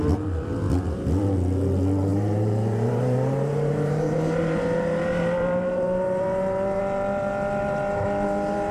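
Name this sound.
motorcycle engine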